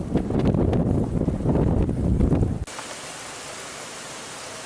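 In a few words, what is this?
wind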